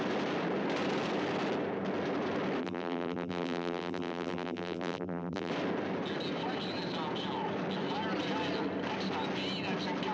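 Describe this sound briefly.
Steady, loud drone of B-17 Flying Fortress engines, heard continuously with no let-up, with indistinct voices faintly under it at times.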